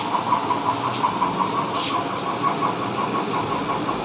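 A marker writing on a whiteboard in a few short strokes, over a steady engine-like hum in the background.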